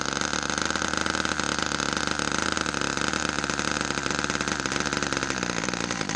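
Fox .35 two-stroke glow engine on a control-line model biplane running steadily on the ground, a high-pitched whine, while the plane is held ready for launch. Its note wavers slightly about five and a half seconds in.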